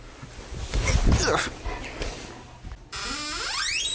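A door hinge creaking in one long, steadily rising squeak over the last second, as the metal security door swings. Before it, about a second in, come a few short scuffling sounds.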